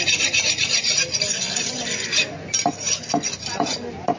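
A knife scraping rapidly over fish on a wooden chopping stump for about two seconds, then four sharp chops into the wood about half a second apart.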